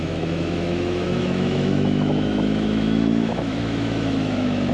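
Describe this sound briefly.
Motorcycle engine running at road speed with wind noise.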